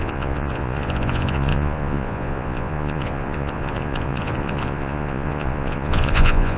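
Car driving on a slushy, snow-covered road, heard from inside the car: steady engine hum and tyre noise with scattered light clicks, and a louder thump about five and a half seconds in.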